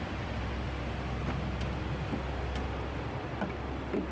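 Steady rushing background noise, with two light knocks about three and a half and four seconds in as the wooden trail-register box and its logbook are handled.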